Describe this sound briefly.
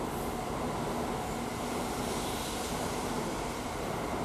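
N700-series Shinkansen train pulling into the station, its cars sliding past the platform with a steady rush of wheel and air noise and a faint steady hum.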